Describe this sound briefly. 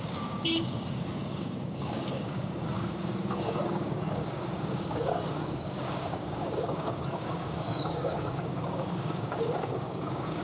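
Steady din of busy street traffic: engines and motorcycles running.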